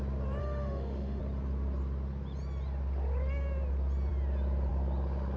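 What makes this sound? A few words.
cat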